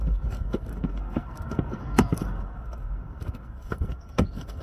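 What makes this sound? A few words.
ratchet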